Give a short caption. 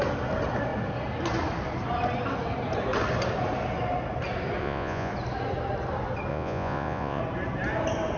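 Badminton rackets striking a shuttlecock during rallies: sharp, irregular clicks. Players' voices and calls echo through a large sports hall.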